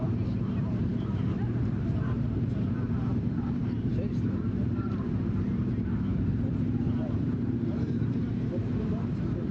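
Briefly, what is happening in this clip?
Steady low drone of a boat's engine heard on board, with background voices chattering.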